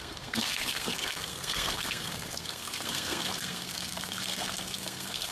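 Water poured from a bucket splashing and trickling over a skinned crocodile carcass as it is washed.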